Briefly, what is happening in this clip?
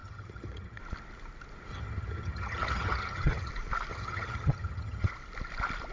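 Sea water lapping and sloshing around a camera held at the water surface.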